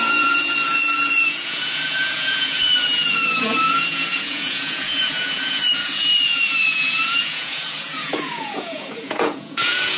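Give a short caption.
Electric power tool working wood: a high-pitched motor whine whose pitch wavers as the load changes.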